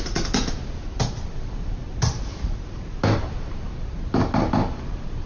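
Computer keyboard typing heard from a distance: faint, scattered keystroke clicks. There is a quick run of four near the start, then single keys about a second apart, and a cluster of three near the end.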